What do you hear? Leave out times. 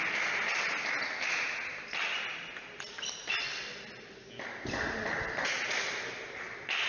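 Table tennis ball clicking rapidly off bats and table through a long rally, with a hiss that comes and goes behind it.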